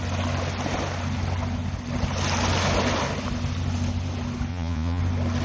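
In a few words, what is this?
waves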